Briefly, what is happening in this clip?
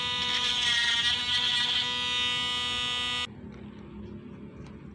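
BEF rotary tool with a small drill bit running at high speed, drilling into a thin metal strip.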